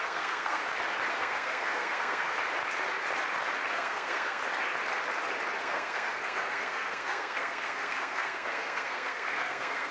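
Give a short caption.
An audience applauding steadily and without a break, many hands clapping at once.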